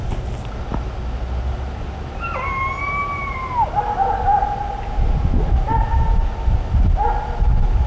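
Deer hounds baying: one long howl that drops off at its end, then a run of shorter bawls about a second apart, growing louder toward the end. The dogs are giving tongue on a deer's scent trail.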